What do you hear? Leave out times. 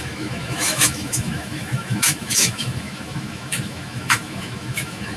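Craft knife cutting through a laminated vinyl print on foam board: faint, irregular scratchy strokes, some longer scraping passes and a few sharp clicks.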